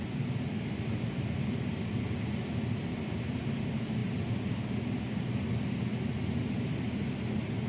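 Steady low hum with a fainter hiss, even throughout, from running machinery in the background.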